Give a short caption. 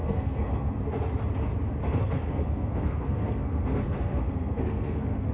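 KiHa 126 diesel railcar running at speed, heard from inside the cabin: a steady low diesel drone with rail and wheel noise.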